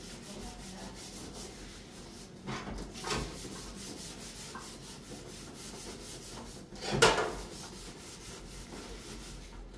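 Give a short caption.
Steady rough rubbing or scraping against wood.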